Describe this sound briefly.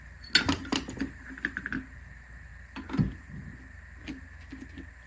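Light metal clinks and knocks at irregular intervals as the parts of a strut assembly are handled and fitted together: the top mount being seated onto the coil spring.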